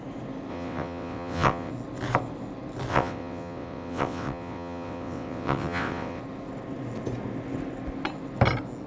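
Chef's knife chopping an onion on a plastic cutting board: single sharp knocks of the blade on the board, irregularly spaced about a second apart with quiet gaps between.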